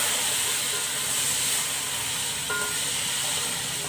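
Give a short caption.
Hot oil and deep-golden fried onions sizzling hard as one to two spoonfuls of water hit them.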